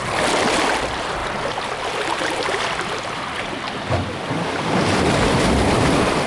Lystis Beach, Viannos, Greece - Waves on pebbles on lystis
3 September, 10:34